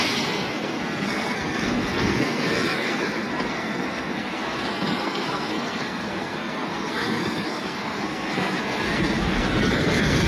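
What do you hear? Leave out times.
Strong sea surf breaking on and washing over rocks: a continuous rush of water with several louder surges as bigger waves break.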